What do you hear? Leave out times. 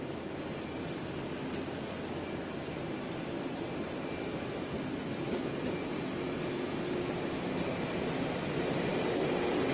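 Yellow electric multiple-unit train running into the station, its rumble growing louder as it nears.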